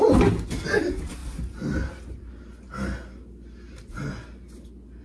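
A loud cry and a thump at the start as one wrestler goes down against the couch. Then come short gasps and heavy breaths, about one a second, growing fainter.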